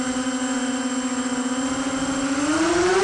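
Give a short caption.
Brushless motors and propellers of an Emax 250-size FPV racing quadcopter whining steadily, recorded close up by the onboard camera.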